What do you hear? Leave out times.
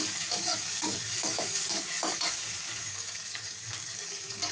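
Cumin seeds crackling in hot oil in a metal kadai.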